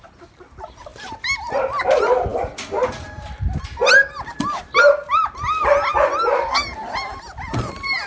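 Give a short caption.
Young Belgian Malinois puppies, about three and a half weeks old, whining and yipping.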